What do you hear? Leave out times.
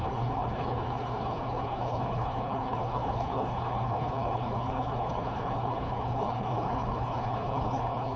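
A steady, unchanging noise with a low hum under it.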